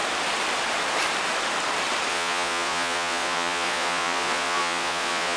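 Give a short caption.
Steady rush of a fast-flowing river over rapids.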